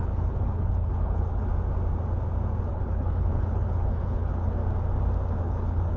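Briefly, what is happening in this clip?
Triumph Spitfire 1500's four-cylinder engine running steadily at cruising speed, with a constant low hum under road and wind noise, heard from inside the car.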